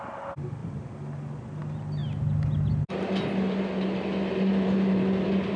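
Outdoor background with a steady low mechanical hum like a distant engine, and a few faint bird chirps about two seconds in. The background changes abruptly twice, about half a second in and again about three seconds in.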